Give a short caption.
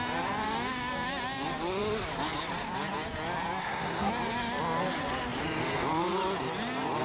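Several large-scale RC off-road buggies racing, their small two-stroke petrol engines revving up and down with overlapping, constantly shifting pitches.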